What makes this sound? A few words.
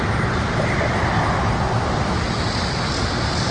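insects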